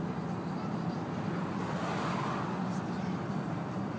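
VW Vanagon driving at highway speed: steady engine and road noise, with a brief swell of rushing noise about two seconds in.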